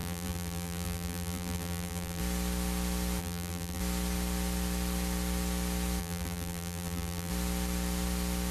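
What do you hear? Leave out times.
Steady electrical mains hum, a low buzz with many even overtones, over a constant hiss of static, unchanging throughout.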